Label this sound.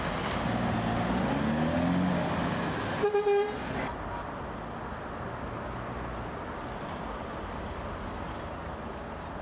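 truck horn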